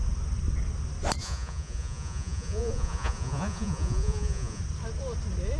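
A golf driver striking the ball off the tee: one sharp crack a little over a second in. Behind it, a steady high insect hum and a low rumble.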